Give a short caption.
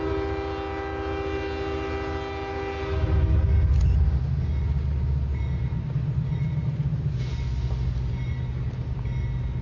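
CSX diesel freight locomotive sounding its horn in two long blasts.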